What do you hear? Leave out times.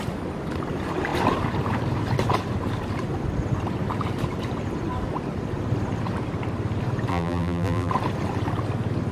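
Outdoor field sound: wind on the microphone, with sloshing of shallow muddy water and rustling of brush and grass, broken by scattered small knocks and rustles.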